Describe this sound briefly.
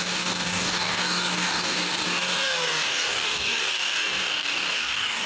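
Angle grinder grinding the steel edge of a Honda HRR2169VKA lawn mower blade, a steady motor whine with a harsh grinding hiss.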